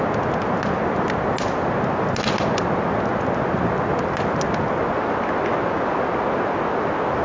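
Campfire crackling in a metal fire ring: a few sharp pops, several close together about two and a half seconds in, over a faint even hiss.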